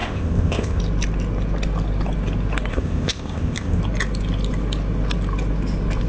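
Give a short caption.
Close-up eating of braised sea snails: wet chewing and sucking of the snail meat, with many sharp clicks as the shells are handled and pried, over a steady low hum.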